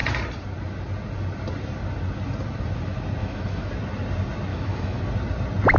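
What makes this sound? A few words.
cookware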